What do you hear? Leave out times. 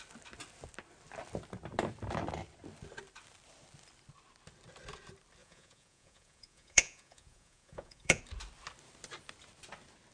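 Handling noises from hands and tools working on point motors under a model railway baseboard.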